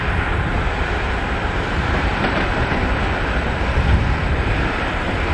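Diesel engines of a large excavator and an articulated dump truck running steadily under load, a continuous rumble with no distinct tones.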